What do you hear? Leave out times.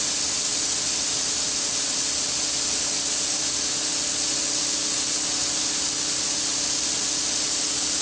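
Steady rushing hiss of a stream of cobblestones pouring into a barge's steel hold, over a steady machine hum.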